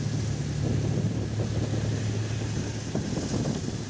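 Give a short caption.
Engine running steadily under a constant low rumble.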